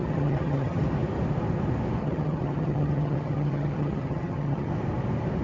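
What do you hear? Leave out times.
Steady road and engine noise heard inside the cabin of a vehicle driving at speed.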